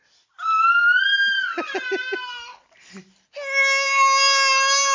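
Infant crying: a high-pitched wail that slides down a little in pitch, then after a short break a long, steady, lower cry held on one note.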